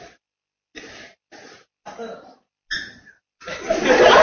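A few short chuckles, then, near the end, a room of students laughing loudly together.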